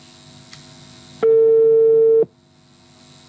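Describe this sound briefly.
Telephone ringback tone over the studio phone line.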